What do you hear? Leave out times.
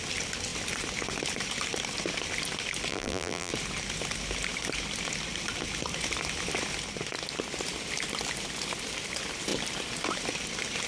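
Steady rain, with many separate drops striking at irregular moments over a constant hiss.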